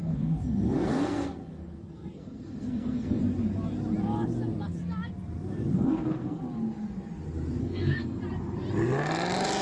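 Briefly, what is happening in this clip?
Parade cars, a Ford Mustang among them, revving their engines as they drive slowly past, the engine note rising and falling several times.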